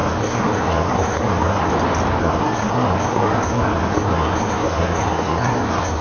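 Steady outdoor background noise with a low rumble, dotted with many short, high-pitched chirps or ticks, a few each second.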